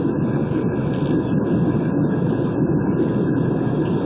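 Airbus A320 cabin noise during the climb after takeoff: a steady low rumble of engines and rushing air with a faint steady whine, heard inside the cabin.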